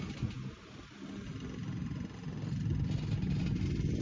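Yamaha RXZ two-stroke motorcycle engine under way, easing off about half a second in, then accelerating with its note rising to its loudest near the end, over a steady rush of riding noise.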